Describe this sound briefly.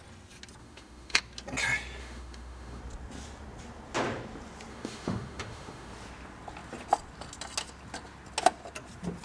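Scattered plastic clicks, taps and clatter of a distributor rotor and cap being pressed back into place on a points-ignition distributor, with rubber spark plug wires being handled.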